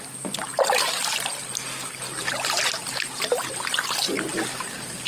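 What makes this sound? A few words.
kayak paddle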